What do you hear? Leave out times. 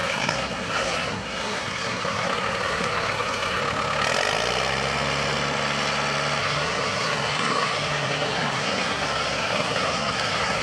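The diesel engine of a 1991 Dresser TD8G crawler dozer runs steadily as the dozer drives off on its tracks.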